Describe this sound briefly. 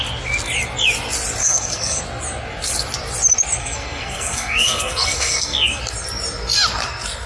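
Scattered high-pitched chirps and short whistled calls from small animals, some rising and some falling, with a few faint clicks and a steady low hum underneath.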